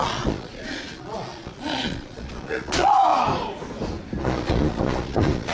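A sharp open-hand chop landing on a bare chest about two and a half seconds in, answered at once by a loud crowd shout. Scattered shouting voices fill the rest.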